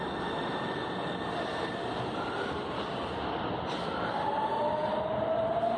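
São Paulo Metro train rolling past the platform, its cars running by with a steady rumble. Partway through, a traction-motor whine comes in and rises in pitch as the train gathers speed.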